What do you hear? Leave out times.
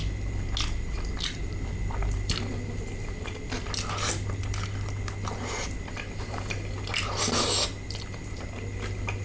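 A man chewing and biting mouthfuls of butter chicken with lachha paratha and naan, close to the microphone: irregular wet mouth clicks.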